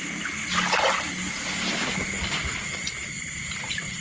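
A hand splashing and sloshing in shallow muddy water while groping in a flooded crab burrow, with the loudest splash about a second in.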